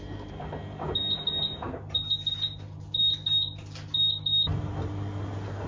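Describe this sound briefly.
Electric oven door clicks open.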